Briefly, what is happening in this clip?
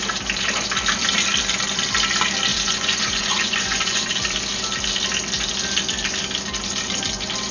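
Fish frying in hot oil in a wok.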